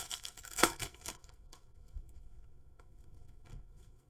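A foil trading-card pack being torn open, with two sharp crinkling rips in the first second, then light clicks and slides of the cards being handled.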